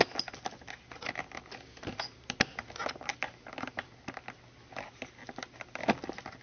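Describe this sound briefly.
Irregular crinkling with many small clicks and taps, like plastic or other light material being handled close by.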